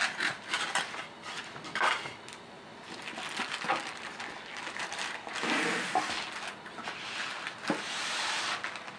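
A cardboard shipping box being unpacked by hand on a wooden table: scattered knocks and taps of cardboard, the loudest about one and a half seconds in, and later two longer stretches of rustling plastic packing.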